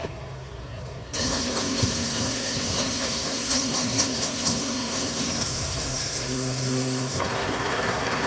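A metal ladle scraping and stirring through a crucible of molten scrap aluminium and dross. A steady machine hum runs underneath. The sound changes abruptly about a second in and again near the end.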